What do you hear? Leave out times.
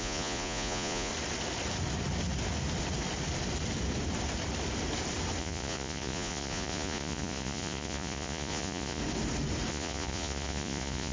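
Steady heavy rain falling, with low rolls of thunder swelling and fading several times.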